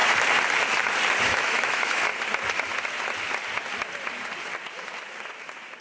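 Theatre audience applauding: dense clapping that gradually fades away and cuts off just before the end.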